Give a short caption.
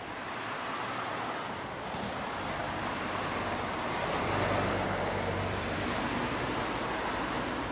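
Road traffic noise.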